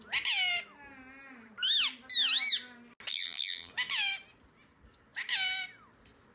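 Rose-ringed (Indian ringneck) parakeet calls: a string of about seven short, high, squawky calls, several sliding down in pitch, with short pauses between them.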